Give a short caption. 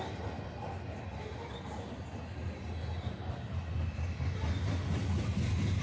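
Covered hopper cars of a freight grain train rolling past, a heavy low rumble with wheels clacking over the rail joints.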